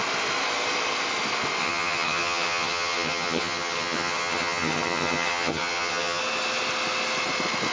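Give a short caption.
Steady vehicle noise: an engine running with road and wind noise at an even speed.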